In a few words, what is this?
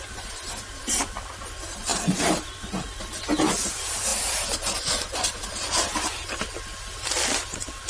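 packaging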